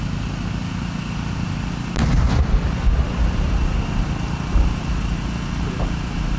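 A ten-inch (shakudama) chrysanthemum aerial shell bursting about two seconds in: one sharp report, a second bang just after, then low rolling booms and echoes that fade over the next few seconds. A steady low background rumble runs under it.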